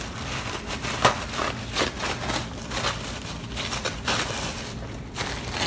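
Tissue paper rustling and crinkling in irregular crackles as a gift is unwrapped, the paper peeled back carefully so it can be saved.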